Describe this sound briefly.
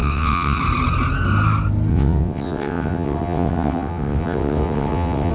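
Honda J32A2 3.2-litre V6 in a Mazda Miata, heard from inside the cabin on an autocross run.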